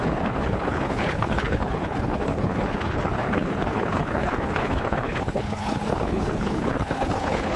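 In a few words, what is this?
RC plane motor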